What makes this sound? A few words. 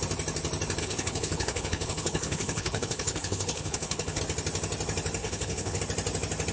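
boat engine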